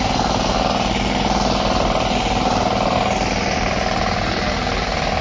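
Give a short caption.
Steady background of road traffic and running vehicle engines, with a constant drone under it.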